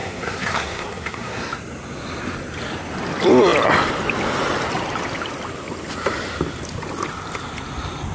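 Sea water splashing and streaming off a bunch of caught rockfish as it is pulled out of the water beside a kayak, loudest for about half a second around three and a half seconds in, over steady wind and lapping water with a few small knocks.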